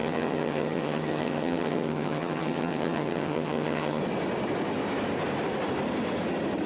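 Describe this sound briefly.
A long freight train's cars (refrigerator cars and boxcars) rolling past at close range: a loud, steady rumble and clatter of steel wheels on rail.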